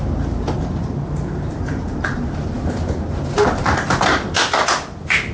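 Hands clapping: after quiet room tone, a quick, uneven run of about nine sharp claps starts about three and a half seconds in and stops abruptly a couple of seconds later.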